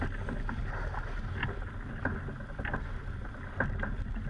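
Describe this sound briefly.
Racing sailboat under way in strong wind: wind rumbling steadily on the camera microphone over water rushing past the hull, with scattered clicks and knocks.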